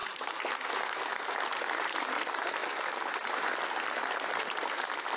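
A crowd applauding: many people clapping at once in a dense, steady patter.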